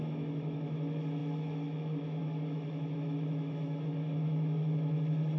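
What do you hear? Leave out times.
Electric guitar played through A.C.P effects pedals into a Vox combo amp, holding a sustained, fuzzy drone chord.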